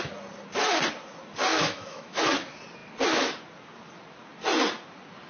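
Six quick strokes of a sword blade hitting and swishing across a man's bare back, each a short hissing slap.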